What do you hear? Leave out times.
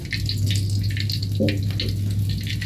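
Cooking oil poured from a tin into a wok on a gas stove, heard over a steady low hum.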